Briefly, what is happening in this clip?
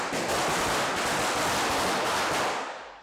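Ground spinner firework (bhoo chakra) spinning on the pavement and hissing loudly as it sprays sparks.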